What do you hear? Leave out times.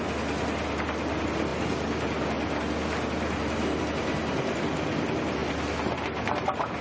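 Sawmill production line running: steady loud mechanical noise of chain transfers and live-roll conveyors moving lumber through the mill.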